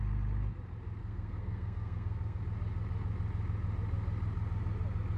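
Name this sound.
truck engine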